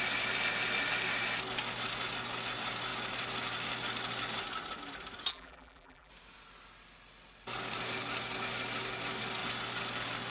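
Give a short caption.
Atlas metal lathe running under power, its motor and drive giving a steady hum while it takes light threading passes on a steel part.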